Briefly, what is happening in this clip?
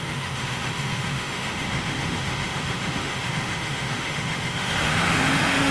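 Small electric motor of a handmade RC car spinning steel driveshafts joined by brass mini-drill collets, running with a steady whine.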